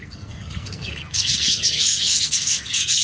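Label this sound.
birds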